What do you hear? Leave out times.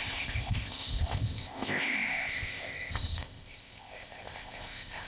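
A baitcasting reel being cast.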